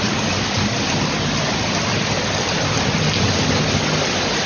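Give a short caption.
Steady rain falling.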